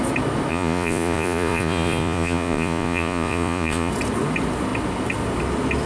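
Even ticking of a vehicle's turn-signal flasher, about three ticks a second, over the steady low hum of the vehicle's engine while it turns at a junction.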